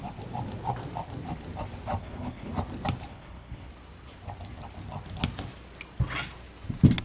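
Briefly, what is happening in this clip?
Long-bladed fabric shears cutting through rayon fabric.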